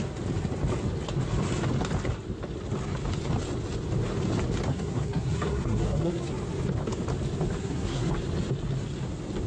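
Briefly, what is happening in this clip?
Car wash: water spray pelting and drumming on a car's body, with a continuous rushing, rumbling noise that rises and falls.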